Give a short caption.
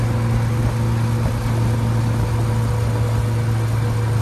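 1971 military Jeep cruising at highway speed near 65 mph, heard from inside the cab: a steady low drone of engine and road noise.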